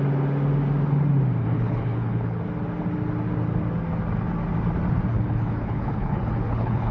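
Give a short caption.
Car engine and road noise inside a moving car on a freeway.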